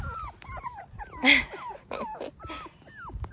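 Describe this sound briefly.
A litter of very young Labrador puppies whimpering and squeaking in a steady stream of short, high, falling cries.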